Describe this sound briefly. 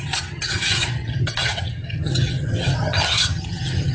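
Metal spoon clinking and scraping against a stainless steel bowl as chopped raw mango pieces coated in oil and spice mix are stirred.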